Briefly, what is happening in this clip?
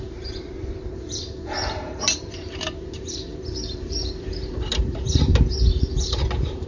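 Irregular clicks and knocks of metal hand tools, a socket and long bar on the front suspension's upper control arm bolt, with a low rumble at times. Birds chirp in the background.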